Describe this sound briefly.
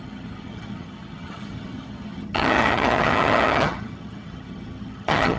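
HP Envy Pro 6455 all-in-one inkjet printer running a copy job, its document feeder pulling the original through the scanner while the print mechanism feeds and prints a page. It is a steady mechanical whirr with a low hum and frequent short clicks.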